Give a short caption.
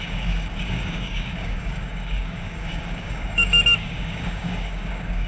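A motorbike engine running steadily while riding, with wind buffeting the onboard microphone.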